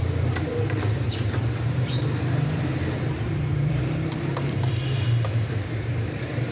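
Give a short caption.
Pigeons cooing in a cage over a steady low rumble.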